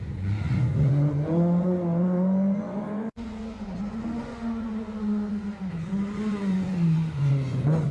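Lada rally cars' four-cylinder engines revving hard, the pitch climbing and dropping as they change gear and brake for the junction. The sound breaks off briefly about three seconds in, then a second car comes in with the same rise and fall.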